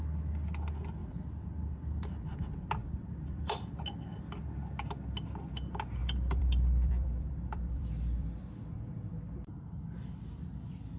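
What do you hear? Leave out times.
Scattered small clicks and rubbing as small bolts and washers are handled by fingers at a scooter's plastic body panel.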